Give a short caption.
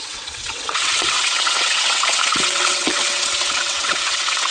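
Lamb ribs sizzling as they fry in hot fat in a large metal cauldron, with clicks and scrapes as the pieces are dropped in and turned with a metal skimmer.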